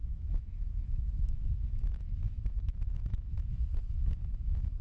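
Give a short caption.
Storm-force wind of about 55 knots buffeting an action camera's microphone on a sailing yacht's stern, a loud, constant low rumble, with the rush of breaking seas along the hull.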